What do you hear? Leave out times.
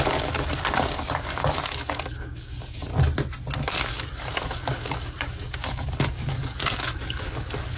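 Blocks of gym chalk crushed and crumbled between the hands: crunching and crackling with many sharp snaps as chunks break.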